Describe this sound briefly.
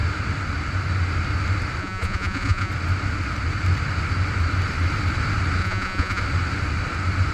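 Motorcycle running steadily at cruising speed on the highway, its engine drone mixed with constant wind and road noise.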